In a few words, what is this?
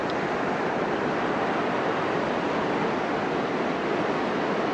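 ocean surf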